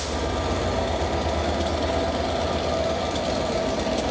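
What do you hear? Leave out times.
A Class 67 diesel locomotive's two-stroke V12 running steadily, a loud drone with a constant whine.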